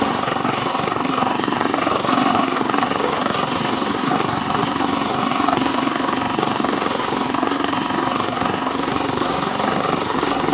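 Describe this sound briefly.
7¼ inch gauge miniature railway train running steadily along the track, heard from one of its carriages: a continuous rattle and hum of the train.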